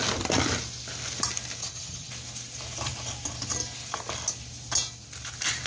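Hands laying wet, thawed pollack fillets into a stainless steel bowl: soft irregular rustling and small clicks, with one sharper tap against the bowl about four and a half seconds in.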